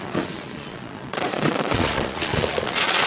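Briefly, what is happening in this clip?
Fireworks going off.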